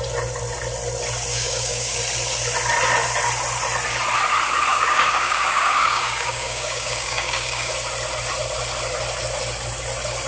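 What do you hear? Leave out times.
Water spraying hard out of an open fitting on freshly primed PVC well piping, over the steady hum of a newly started Pacific Hydrostar 1 HP shallow-well pump motor.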